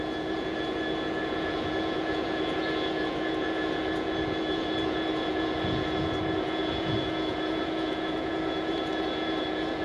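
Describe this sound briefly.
Class 66 diesel-electric locomotive's two-stroke V12 diesel engine idling while the train stands: a steady, unchanging drone with several constant tones on top.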